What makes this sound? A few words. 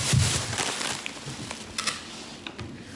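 plastic bag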